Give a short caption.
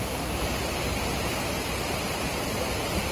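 Fast-flowing creek rushing over rocky riffles: a steady, even rush of water.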